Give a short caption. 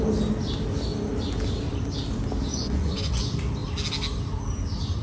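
Small birds chirping.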